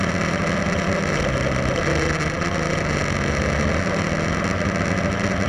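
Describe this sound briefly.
Blade 350 QX3 quadcopter's brushless motors and propellers buzzing steadily, heard from the camera on board, the pitch dipping and rising again several times as the throttle changes.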